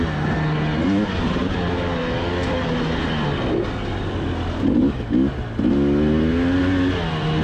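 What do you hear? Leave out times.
Husqvarna TE300i two-stroke single-cylinder dirt bike engine being ridden.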